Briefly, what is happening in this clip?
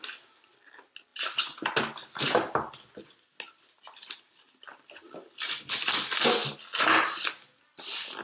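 Cardboard board-game box being opened and handled, with its wrapping crinkling.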